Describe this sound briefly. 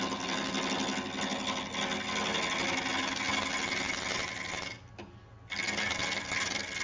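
Bowl gouge cutting a wet natural-edge bowl blank spinning on a wood lathe at about 700 RPM: a fast, chattering cut as the uneven blank bounces against the tool, over the lathe's steady hum.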